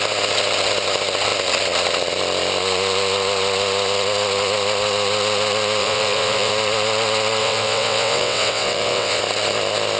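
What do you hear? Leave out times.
Small two-stroke weed eater engine driving a homemade motorbike, running loudly and steadily under way, its note shifting several times as the throttle or speed changes.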